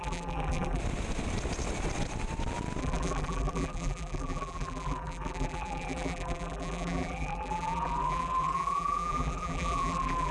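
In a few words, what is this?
siren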